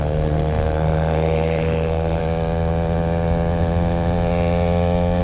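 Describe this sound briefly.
80cc two-stroke motorized-bicycle engine accelerating away.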